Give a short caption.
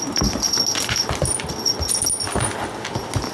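Cats playing with a string toy on tatami mats: irregular rustles, scuffs and taps of paws and bodies, with short high jingles scattered throughout.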